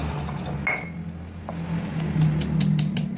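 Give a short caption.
Stone pestle knocking and grinding on a stone mortar (cobek), crushing garlic, coriander seeds and ginger into a spice paste.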